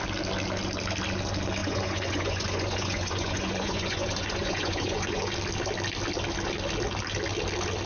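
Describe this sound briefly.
Dolphin statue fountain splashing steadily into a garden pond, with a low steady hum underneath.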